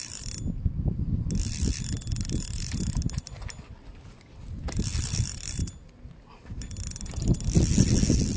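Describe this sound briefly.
Spinning reel being cranked to retrieve a crankbait.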